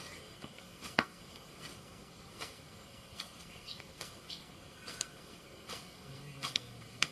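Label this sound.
machete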